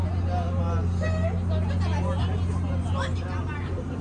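A boat's engine droning steadily at a low pitch, with people talking over it.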